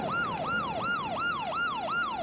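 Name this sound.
siren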